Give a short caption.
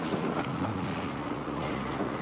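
Inboard engine of a former US Coast Guard 36-foot motor lifeboat running steadily under way, a constant low hum, with wind and water rushing past the hull.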